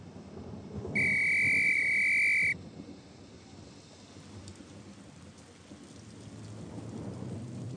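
Heavy rain pouring with a low rumble of thunder. About half a second in, one loud, steady, high-pitched whistle blast cuts through for about a second and a half, then stops suddenly.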